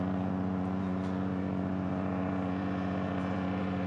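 Cruise ship Europa 2's horn sounding one long, steady, deep blast.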